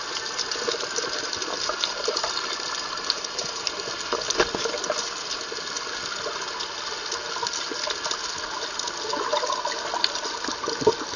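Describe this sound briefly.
Underwater ambience of the open sea: a steady hiss with frequent small clicks and crackles.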